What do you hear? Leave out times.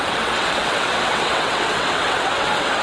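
Mountain waterfall and its stream cascading over boulders: a steady, even rush of water.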